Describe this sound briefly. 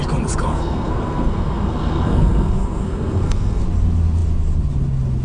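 Cabin noise of a Honda Fit 3 RS (1.5-litre four-cylinder) on the move: a steady low rumble of engine and road noise heard from inside the car.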